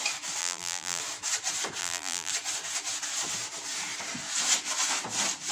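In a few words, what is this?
scouring pad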